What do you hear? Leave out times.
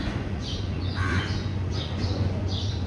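Parrots calling in a tree: a steady stream of short, high calls in quick succession, with a few louder, harsher calls standing out now and then.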